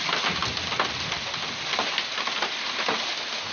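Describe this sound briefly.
Heavy hailstorm: small-to-medium hailstones and rain pelting terracotta roof tiles and paving, a dense steady hiss full of sharp individual ticks.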